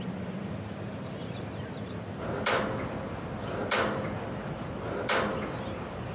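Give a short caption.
Gas grill's igniter being pressed over and over.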